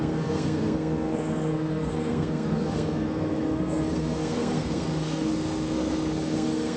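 Metal-forming machinery running with a steady, unbroken hum made of several low tones while it works a steel scuba-cylinder shell.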